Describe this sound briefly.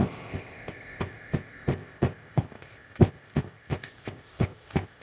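Som tam being pounded with a wooden pestle in a clay mortar.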